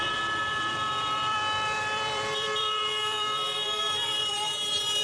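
Car horns of a slow-moving convoy of cars and a minibus, many held down at once, so that several horn pitches sound together without a break.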